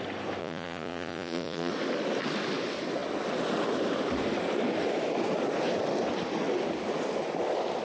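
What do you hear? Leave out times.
Sea waves washing and surging against a rocky shore, a continuous rushing that rises and falls.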